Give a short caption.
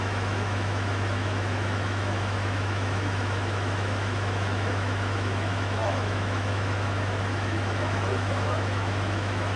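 Steady low drone of a fire engine's motor running to drive its water pump, over a constant hiss.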